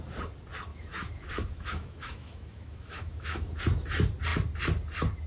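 A dry round mop brush sweeping lightly back and forth over wet acrylic paint on a stretched canvas: soft, even swishes, about three or four a second, with a few faint dull knocks in the second half.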